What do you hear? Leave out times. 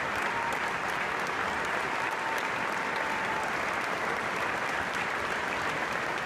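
A large audience applauding and cheering, with scattered calls and whoops above the clapping.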